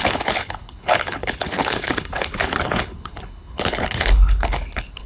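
Crinkly wrapping around a stack of sticky notes being handled and opened, in rapid crackles. The crackling comes in two spells with a short pause between.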